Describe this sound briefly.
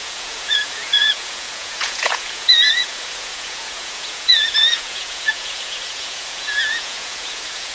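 Waterbird calls.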